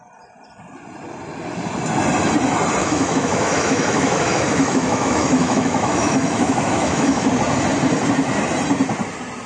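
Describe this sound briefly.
Gusts of wind rumbling on the microphone.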